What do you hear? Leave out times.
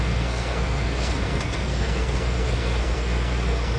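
Fishing boat's engine running steadily under way, a constant low drone, with a few faint clicks of a ladle against a pot.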